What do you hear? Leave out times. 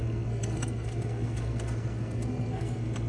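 Steady low engine drone heard inside an airliner cabin as the aircraft rolls out and taxis after landing.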